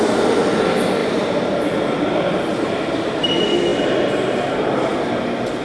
Tate Britain - Stairs Featuring David Tremlett
Recorded halfway up the stairs that feature the David Tremlett artwork. At about 01:45 there is the sound of a helicopter flying overhead. The louder noise towards the end is the sound of a refreshments trolly being wheeled past the entrance to the Queer British Art 1861 - 1967 exhibition. Recorded on a Zoom H2n.